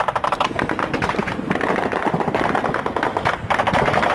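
Automatic gunfire in sustained rapid bursts, many shots a second, going on without a break.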